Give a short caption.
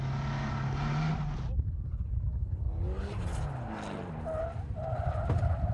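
Nissan SR20 four-cylinder engine in a BMW E36 revving hard off-road, its pitch climbing and dropping with the throttle, heard from the cabin.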